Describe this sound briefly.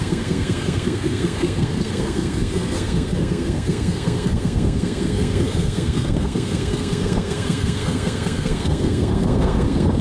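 Express passenger train running along the line, heard from the open door of a coach: steady noise of the coaches' wheels on the rails.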